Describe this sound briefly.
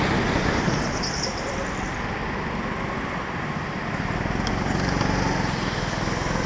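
Go-kart engine running continuously, heard from a camera mounted on the kart, its pitch repeatedly rising and falling as the kart speeds up and slows down through the turns.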